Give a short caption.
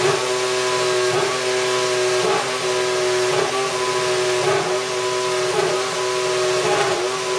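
Mercedes AMG W07 Hybrid Formula 1 car's 1.6-litre turbocharged V6 hybrid power unit running at a steady high idle while stationary.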